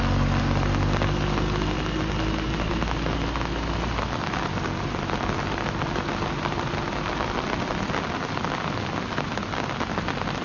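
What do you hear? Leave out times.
Steady rain.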